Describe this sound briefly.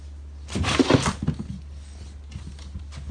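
Cats playing around a pop-up nylon cat tent.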